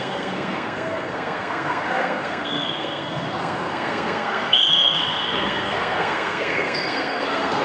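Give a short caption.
Indoor futsal game in an echoing gym: voices calling out.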